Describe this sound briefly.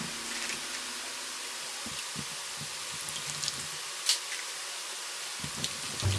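Bare hands squishing and kneading raw chicken pieces in a wet starch and flour coating in a stainless steel bowl, with a few sharp clicks against the bowl.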